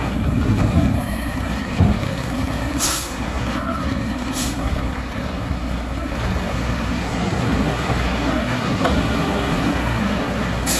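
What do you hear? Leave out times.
Mack LR front-loader garbage truck's diesel engine revving up and down to drive the hydraulic lift arms while a steel dumpster is held over the hopper and shaken.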